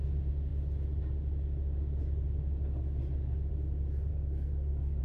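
Double-decker bus engine idling with a steady low rumble, heard from inside the upper deck while the bus stands still.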